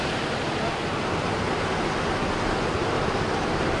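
Steady rush of water spilling over a small mill-pond dam into a shallow brook.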